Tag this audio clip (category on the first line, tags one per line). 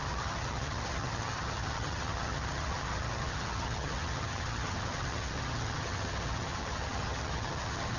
Soundscapes > Nature
natural-soundscape
raspberry-pi
phenological-recording
field-recording
meadow
soundscape
alice-holt-forest
nature